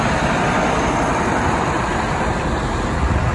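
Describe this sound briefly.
Volvo articulated lorry's diesel engine driving past with a low-loader trailer in tow.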